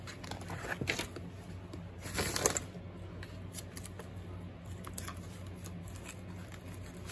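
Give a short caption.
Hands handling paper and tape: soft rustles and small ticks.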